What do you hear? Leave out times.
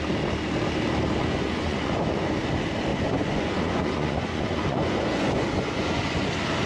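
A motor vehicle running steadily, with wind rushing over the microphone.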